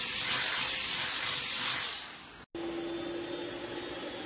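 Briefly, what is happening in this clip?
Vacuum suction of a portable carpet extractor through a hand upholstery tool.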